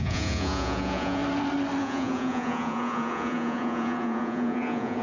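Racing car engine running at steady revs on a circuit, one even pitch held for several seconds.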